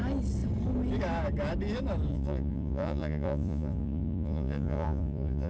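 Steady low rumble of a car driving, heard from inside the cabin, with a voice talking over it at intervals.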